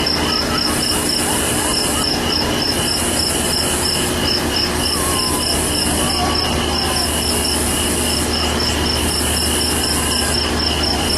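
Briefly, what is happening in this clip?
Evening chorus of night insects.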